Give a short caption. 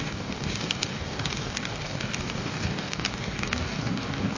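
Wood fire crackling steadily with many small sharp pops beside a pan of hot potato gratin.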